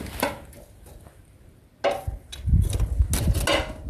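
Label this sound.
knocking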